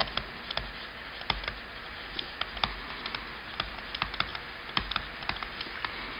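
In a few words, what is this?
stylus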